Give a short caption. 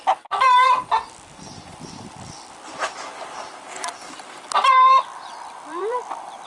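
Farmyard poultry calling.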